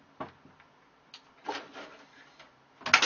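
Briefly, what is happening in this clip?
A cat scrambling at a curtain and cabinet.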